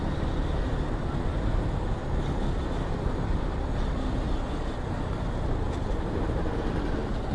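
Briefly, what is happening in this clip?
Motorcycle engine running at road speed.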